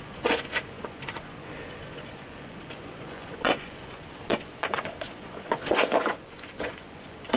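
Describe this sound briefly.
Irregular sharp knocks and clicks, with a few loud single cracks among them.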